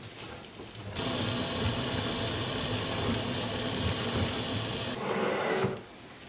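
Cheese rasping against a stainless-steel box grater in rapid, even strokes. It starts abruptly about a second in, runs steadily, and stops about four seconds later.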